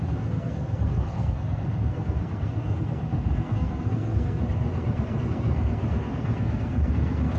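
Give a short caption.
A steady low rumble of background noise, with a few light clicks and taps from a steel tape measure being handled.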